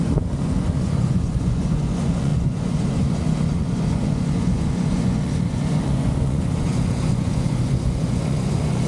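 Yamaha R15 V3 single-cylinder motorcycle engine running steadily while cruising at a constant speed, with road noise. Near the end a brief high double chirp sounds.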